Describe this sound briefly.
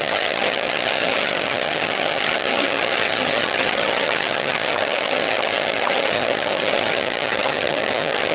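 Steady rushing of a rocky mountain stream, with faint light ticks now and then.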